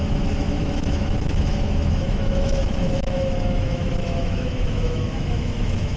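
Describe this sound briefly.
Iveco Eurorider city bus heard from inside the cabin: the Tector diesel engine rumbling, with a whine from the ZF 4HP Ecomat automatic gearbox rising in pitch as the bus pulls away.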